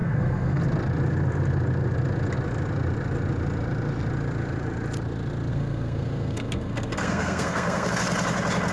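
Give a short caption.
Car engine running with road noise from inside a slowly moving car.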